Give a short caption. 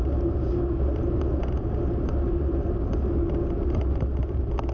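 Steady low rumble of road and wind noise from a camera riding on a moving vehicle, with scattered light knocks.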